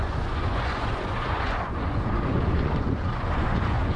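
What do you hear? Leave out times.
Wind rushing and buffeting over the microphone of a skier's point-of-view camera, with skis hissing and scraping on groomed snow through the turns of a downhill run. The noise swells and eases, and a steady thin tone sits under it.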